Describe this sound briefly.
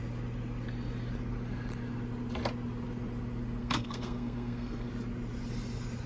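Steady low mains hum from powered-on vintage television and test equipment on the bench.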